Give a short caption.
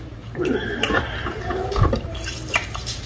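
Close-up wet eating sounds of saucy seafood boil: lip smacking and slurping, with a few sharp clicks and knocks.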